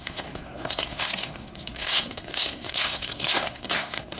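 Plastic wrapper of a trading-card booster pack crinkling as it is torn open and the cards are pulled out: a run of sharp, crackly rustles, loudest in the second half.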